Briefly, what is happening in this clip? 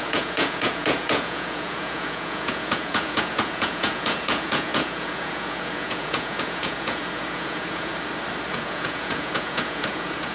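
Rapid light taps of a red mallet against the barrel band and forearm of an Ithaca Model 49-S .22 rifle, knocking the parts loose.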